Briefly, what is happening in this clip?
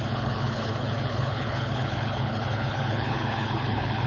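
Deutz-Fahr 100 hp tractor's diesel engine running steadily while pulling a Maschio Extreme 266 HTI round baler at work.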